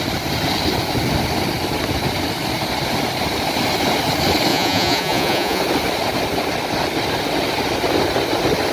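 Heavy surf: big swell breaking offshore and white water washing up a sand beach, a steady rushing noise without pause.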